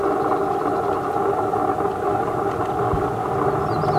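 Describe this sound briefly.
Steady drone of a vehicle engine running.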